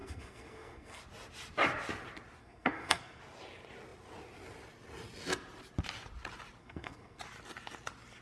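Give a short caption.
Masking tape being handled on a cardboard template.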